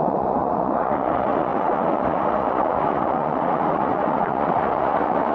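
Creek water rushing over rocks, a loud, steady rush close to the microphone.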